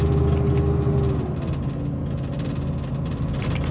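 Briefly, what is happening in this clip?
A 2008 VDL Bova Futura FHD120-365 coach's engine and ZF gearbox, heard from inside the passenger saloon. The coach runs steadily.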